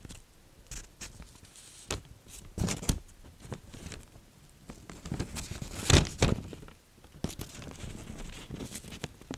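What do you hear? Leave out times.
Gold leaf booklet handled close to the microphone: tissue interleaves and thin gold sheets rustle and tear as they are peeled, with a few sharp clicks.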